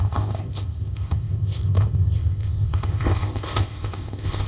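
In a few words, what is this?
clothing rustle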